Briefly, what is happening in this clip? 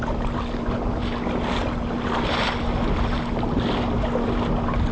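Wind rumbling on the microphone with water washing and slapping along the hull of a small sailboat under sail, a slap now and then.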